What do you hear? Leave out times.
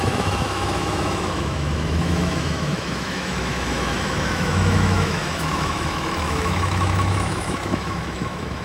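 Diesel engine of an Orion V transit bus, a low steady drone.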